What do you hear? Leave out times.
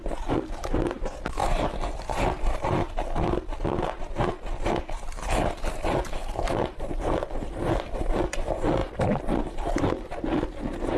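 Crushed ice being bitten and chewed, a rapid, continuous run of sharp crunches.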